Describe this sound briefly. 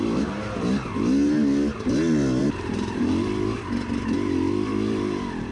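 Yamaha YZ250 two-stroke dirt bike engine under way, revving up and down over and over as the throttle is worked along a rough trail.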